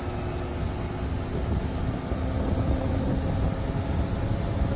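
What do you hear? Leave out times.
Semi truck's MaxxForce 13 diesel engine running at low speed, heard from inside the cab as a steady drone.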